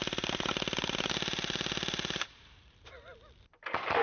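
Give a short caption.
CO2-powered MP40 replica BB gun firing full auto.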